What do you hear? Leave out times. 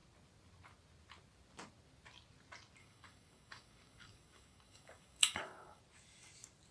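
A person chewing a sandwich of bread and mascarpone.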